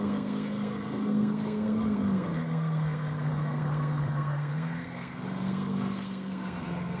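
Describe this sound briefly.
Pickup truck engine held at high revs while its wheels spin in deep mud.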